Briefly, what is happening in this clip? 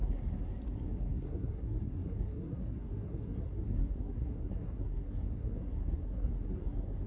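Steady low rumble of a car cruising at road speed: tyre and engine noise heard from inside the cabin.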